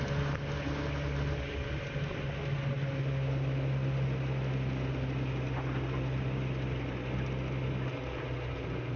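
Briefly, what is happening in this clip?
Vikhr-25 two-stroke outboard motor running steadily under way, driving an aluminium Kazanka boat along a river.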